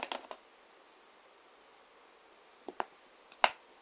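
Light handling clicks and taps: a quick rattle of small clicks at the start, then a few single clicks near the end, the last one the loudest.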